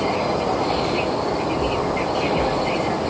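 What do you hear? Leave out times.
Insects chirping over a steady low background hiss.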